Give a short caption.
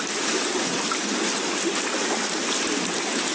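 Steady, even hiss of rushing water or rain, with no swells or pauses, used as a background ambience bed.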